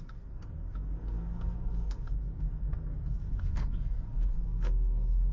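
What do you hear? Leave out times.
Low rumble of a 2019 Subaru Forester e-BOXER hybrid heard from inside the cabin.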